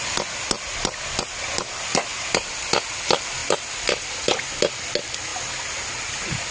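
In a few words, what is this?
clicking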